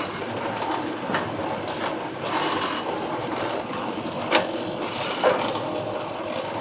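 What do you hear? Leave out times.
Electric noodle-making machine running, its rollers pressing wheat dough sheets and its grooved cutter roller slicing them into thick noodles: a steady mechanical rumble and hum.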